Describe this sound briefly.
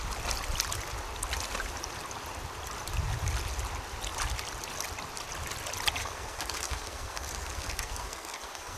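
Flowing river water with wind gusting on the microphone, plus scattered small knocks and clicks.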